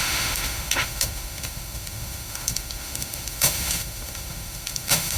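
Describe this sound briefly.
Kindling and split birch catching in a small steel woodstove.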